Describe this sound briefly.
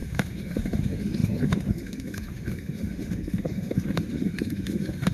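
Muffled underwater sound from a camera held below the surface.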